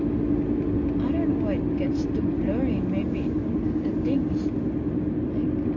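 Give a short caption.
Steady road and engine noise inside a moving car, a low drone with a steady hum. Faint voices murmur now and then over it.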